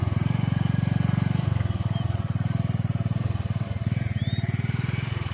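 Small motorcycle's engine running steadily as it is ridden slowly through shallow flood water, easing off a little about one and a half seconds in and again near the end.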